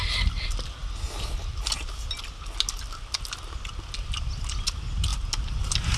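Irregular crisp clicks and crunches of people biting and chewing battered fried shrimp, over a steady low rumble.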